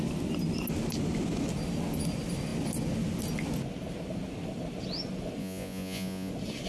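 Scattered light clicks and taps of bitter gourd slices being cut and handled, over a steady low background noise, with a short rising bird chirp a little past halfway.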